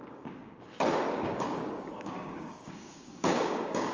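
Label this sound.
tennis ball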